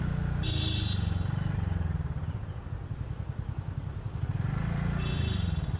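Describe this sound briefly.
TVS Ntorq 125 scooter's single-cylinder engine running on the move, its note rising and falling a few times with the throttle, over road and wind noise.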